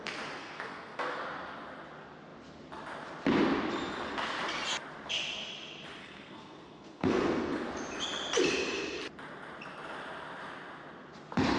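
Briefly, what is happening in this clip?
Table tennis balls clicking off rackets and Butterfly tables in quick rallies, the sharp pings echoing around a large hall.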